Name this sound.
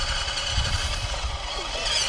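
electric motor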